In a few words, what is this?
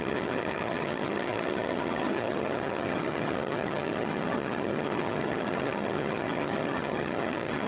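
freight train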